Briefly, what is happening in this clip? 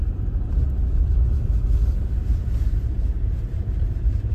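Car driving slowly over a snow-packed road, heard from inside the cabin: a steady low rumble of engine and tyres.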